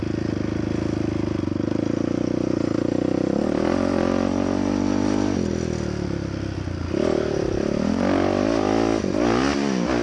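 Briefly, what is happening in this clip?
Honda TRX450R quad's single-cylinder four-stroke engine being ridden hard, its pitch rising and falling again and again with the throttle, with brief drops as the throttle is rolled off.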